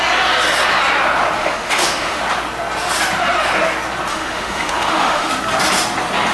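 HD520EV ceiling-mounted garage door opener running as it raises the sectional garage door. The motor and door give a steady mechanical noise with a few short clicks and rattles along the way.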